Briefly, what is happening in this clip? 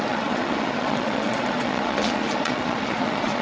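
A steady mechanical hum with one constant tone, like an appliance or fan running, with a dozen or so short sharp taps and clicks scattered through it.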